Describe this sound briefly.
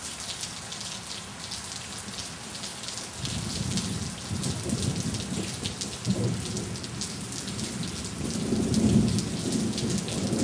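Heavy, steady rain with rolling thunder.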